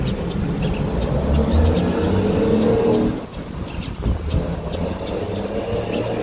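A motor vehicle's engine running, a steady low drone that drops off about three and a half seconds in and then continues more faintly.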